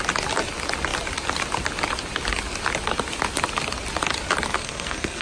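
Light, steady rain with a dense, irregular patter of separate drops.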